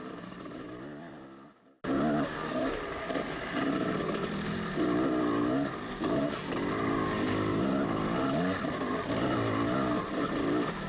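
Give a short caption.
Kawasaki KX250 dirt bike engine revving, its pitch rising and falling continuously under the rider's throttle.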